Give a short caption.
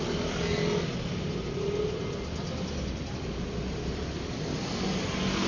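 Road traffic: motor vehicle engines running and passing, with engines revving at times.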